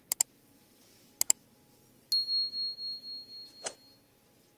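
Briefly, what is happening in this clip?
Scattered light clicks and taps, including two quick double clicks, from a plastic squeeze bottle of tomato sauce being handled and squeezed over a metal pizza pan.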